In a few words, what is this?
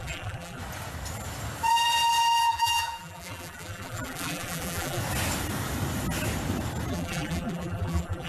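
steam whistle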